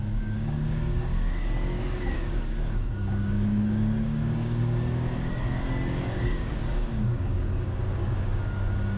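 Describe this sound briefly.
1995 Suzuki Carry kei truck's small three-cylinder engine pulling the truck away, heard from inside the cab, with a light whistling whine that climbs with the revs.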